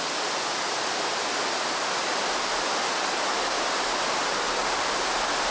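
Steady, even outdoor background hiss with no distinct events: no tapping, drumming or calls stand out.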